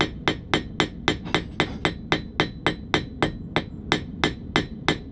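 A blacksmith's rounding hammer strikes a red-hot steel bar on an anvil in a steady rhythm, about four blows a second, each blow with a short metallic ring. The hammering is spreading and drawing out the hot end of the bar.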